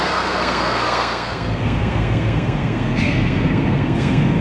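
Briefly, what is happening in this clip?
Fendt 824 tractor's diesel engine running as it pulls a loaded Krampe three-axle tipping trailer, with a steady high whine over the engine note.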